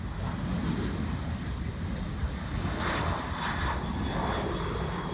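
A Boeing 737-800's twin CFM56 turbofan engines at takeoff thrust as the jet lifts off and climbs away: a steady low rumble of jet noise that grows fuller about halfway through, with a faint high whine.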